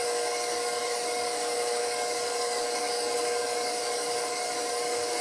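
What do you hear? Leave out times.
Electric stand mixer running steadily with a constant motor whine, beating butter for frosting as sugar is added a spoonful at a time.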